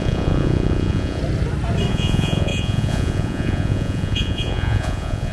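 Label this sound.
traffic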